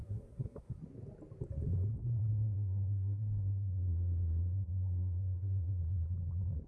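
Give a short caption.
Scuba diver breathing through a regulator, picked up underwater by the camera.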